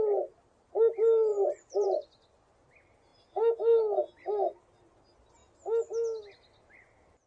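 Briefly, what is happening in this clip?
Eurasian collared dove cooing.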